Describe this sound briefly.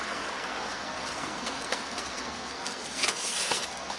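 Steady street noise with passing traffic, and a few light knocks and rustles as cut sundae and organ-meat pieces are packed into a styrofoam container on a wooden cutting board.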